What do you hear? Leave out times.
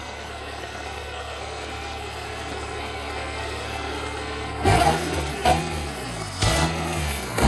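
Kubota V3800 four-cylinder turbo diesel engine, freshly started on a test stand, running.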